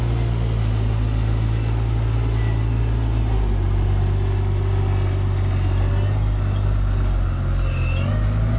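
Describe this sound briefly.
Diesel engine of a Weidemann compact loader running at work nearby, its pitch dropping and rising again several times as the load changes.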